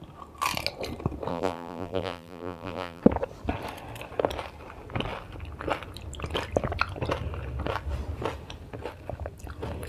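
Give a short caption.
A person eating close to the microphone: a quick, irregular run of biting and chewing crunches that goes on without a break.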